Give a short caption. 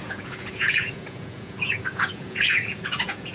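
Budgerigars chirping.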